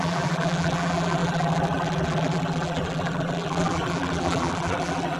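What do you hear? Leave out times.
An engine idling steadily.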